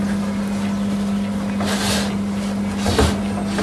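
An oven runs with a steady low hum. A rustle comes about halfway through, and a metal clunk near the end as the baking tray is handled and pulled out of the oven.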